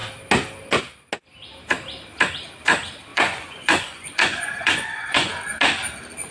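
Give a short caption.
Claw hammer driving nails into wooden roof-frame poles.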